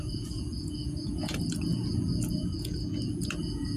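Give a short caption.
Night insects trilling steadily in a fast, even pulse, over a low rumble, with scattered sharp clicks.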